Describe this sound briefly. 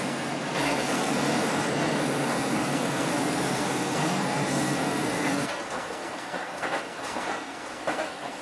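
Diesel railcar heard from inside the cabin: the engine runs under power as a loud, steady low drone along with wheel and rail noise.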